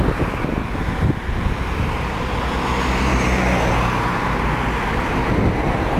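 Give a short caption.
Road traffic: cars passing close by one after another on the street, their engines and tyres swelling and fading several times.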